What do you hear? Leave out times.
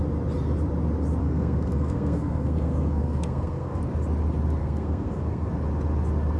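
Steady rumble of jet engines and airflow heard inside the passenger cabin of a jet aircraft in flight, deep and even, with a faint steady hum above it.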